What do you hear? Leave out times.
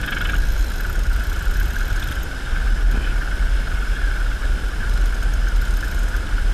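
Wind buffeting the microphone in a steady low rumble, over a steady high-pitched whine.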